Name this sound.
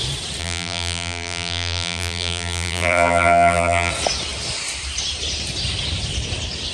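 sheep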